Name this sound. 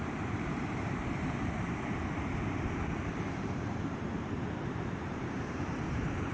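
waterfall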